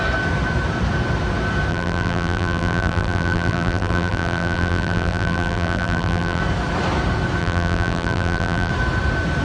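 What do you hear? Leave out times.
Giant shipyard gantry crane running as it carries a ship hull section: a steady low mechanical rumble with a constant high-pitched whine.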